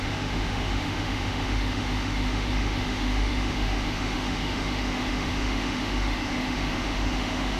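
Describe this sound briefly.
Steady mechanical hum with a constant low tone over an even background hiss, unchanging throughout.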